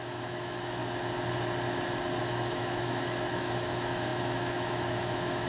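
Steady electrical hum with several fixed tones and a faint hiss, with a higher whirring hiss fading out in the first half-second. A single sharp click comes about five and a half seconds in.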